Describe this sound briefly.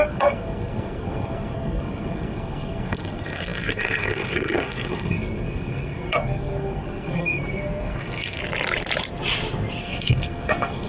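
Hot milky pink tea poured in a thin stream from a saucepan into a glass cup, splashing and frothing as the cup fills, with a few sharp clicks.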